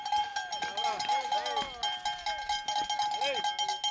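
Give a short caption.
Hand-held cowbells shaken rapidly and continuously, a dense clanging with a steady ring, while people shout encouragement over them.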